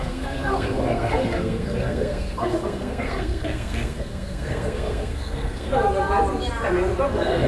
vianden, grand rue, night talk and traffic
In the night time. A group of Village inhabitants with children standing in front of their houses talking while some cars drive through the narrow road.
Vianden, Hauptstraße, Nachtgespräche und Verkehr
Zu später Stunde. Einige Einheimische stehen mit ihren Kindern vor ihren Häusern und unterhalten sich, während ein paar Autos auf der engen Straße fahren.
Vianden, grand rue, discussions nocturnes et trafic
La nuit. Un groupe d’habitants du village avec des enfants discutent devant leurs maisons ; des voitures passent sur la route étroite.
Project - Klangraum Our - topographic field recordings, sound objects and social ambiences
Vianden, Luxembourg, 8 August 2011, ~18:00